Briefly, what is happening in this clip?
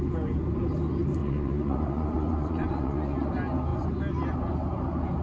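Airliner cabin noise in flight: a steady drone of engines and rushing air.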